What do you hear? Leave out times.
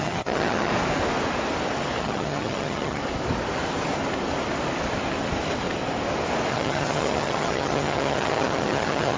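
Small fishing boat's inboard diesel engine droning as it passes close, swelling louder several times, over sea chop and wind buffeting the microphone.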